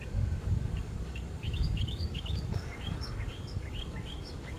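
Small birds chirping, a quick run of many short high chirps that crowds together in the middle, over a low uneven rumble.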